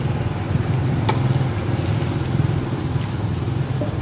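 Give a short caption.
Outdoor street ambience: a steady low rumble of passing traffic.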